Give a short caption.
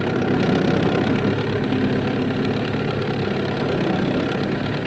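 Farm tractor engine running steadily while pulling a plough.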